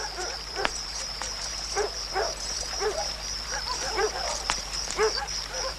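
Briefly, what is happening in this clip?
Night ambience: crickets chirping steadily at a high pitch, with a dog giving about a dozen short barks at irregular intervals.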